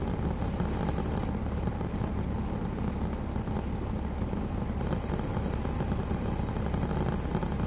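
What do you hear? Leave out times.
A Caterpillar C13 ACERT diesel engine in a 2007 MCI D4500CL coach runs steadily, with a low drone heard from inside the passenger cabin.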